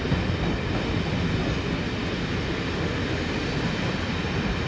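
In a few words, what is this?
freight train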